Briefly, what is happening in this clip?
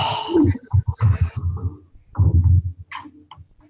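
A woman breathing deeply and forcefully.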